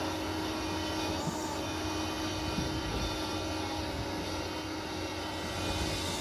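Doosan crawler excavator's diesel engine running steadily under load while the bucket digs into sand.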